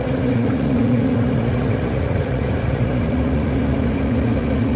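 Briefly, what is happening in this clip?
The cab-interior drone of a 1998 Hummer H1's turbodiesel V8 cruising at about 50 mph and 1,600 rpm, a steady hum with road noise. The truck has a surging fault that has just set an overboost code.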